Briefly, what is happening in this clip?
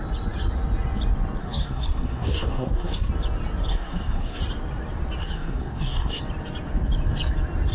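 Small birds chirping, many short calls scattered throughout, over a low rumble of wind on the microphone and a steady high hiss.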